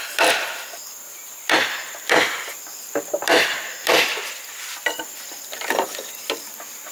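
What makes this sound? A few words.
tool on wood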